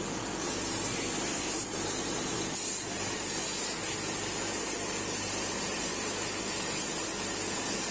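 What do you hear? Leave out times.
Wood lathe running with a steady hum while sandpaper is held against the spinning wooden spindle to smooth it.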